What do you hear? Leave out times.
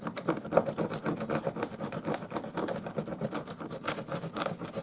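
Metal putty knife scraping glued-down roadway material off a model railroad layout in rapid, rasping strokes, the glue softened with water and alcohol.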